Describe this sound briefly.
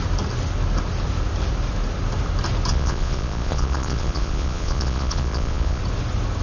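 Magnetic kinetic desk toy spinning on its pivot, giving faint, irregular light clicks over a steady low hum.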